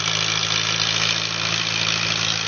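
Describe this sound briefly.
Off-road truck's engine running hard under load while ploughing through deep mud and water.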